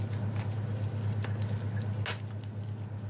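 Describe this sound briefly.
Hands squishing and kneading wet chicken mince mixed with raw egg in a glass bowl, with a few sharp clicks.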